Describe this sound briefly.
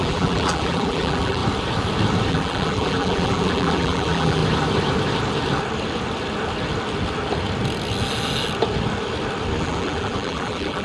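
Steady rush of wind on the camera's microphone, with road noise from a road bike riding at speed.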